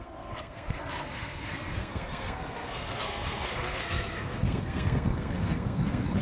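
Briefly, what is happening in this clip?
Twin jet turbines of a scratch-built de Havilland DH110 model jet on a fly-past.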